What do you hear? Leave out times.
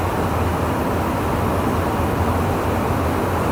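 Steady in-flight cabin noise inside a KC-135 tanker's boom operator pod: a loud, even drone of engines and rushing air with a deep hum underneath.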